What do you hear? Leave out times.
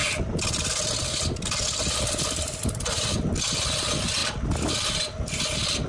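A turning tool cutting into a spinning cylinder of stacked, glued wood discs on an electric wood lathe.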